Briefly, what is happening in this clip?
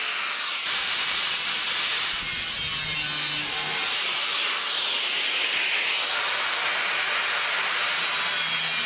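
Angle grinder with a cut-off wheel cutting through thin sheet steel.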